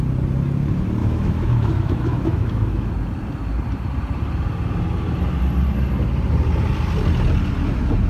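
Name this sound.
electric train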